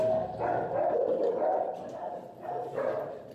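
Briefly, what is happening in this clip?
Dogs barking in irregular bouts, with a few longer drawn-out calls and short lulls in between.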